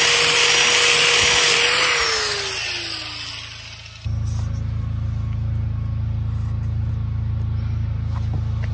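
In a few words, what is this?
angle grinder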